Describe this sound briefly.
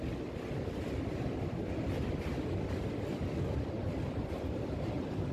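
Doon Express passenger train running, heard from on board: a steady rumble and rattle of wheels and carriage.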